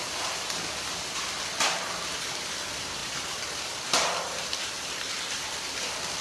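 Heavy rain mixed with hail pouring down, a steady hiss, with two sharp knocks about one and a half and three and a half seconds in.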